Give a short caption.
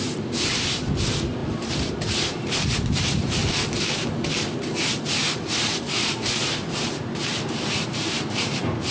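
Four-inch paintbrush scrubbing masonry paint into a rough rendered wall.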